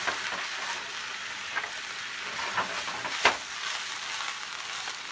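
Cucumber and leek slices sizzling in a skillet of oil, wine and lemon juice over a gas flame as the liquid reduces. Two sharp knocks as the pan is shaken, the louder about three and a half seconds in and another near the end.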